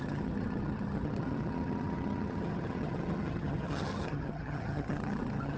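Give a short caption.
Go-kart engine heard from the driver's seat, running continuously, its pitch rising and falling as the throttle opens and eases through the corners.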